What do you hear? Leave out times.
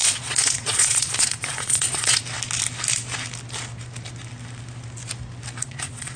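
Clear slime packed with glitter, beads and sprinkles being squished and folded by hand, giving dense crackly clicks and pops.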